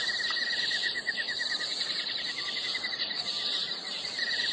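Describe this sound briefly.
Insects chirping: a fast, even pulsed chirp over a steady high-pitched buzz.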